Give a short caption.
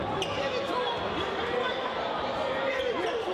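A basketball dribbling and bouncing on a gym floor during play, with a constant chatter of spectators echoing through the large hall.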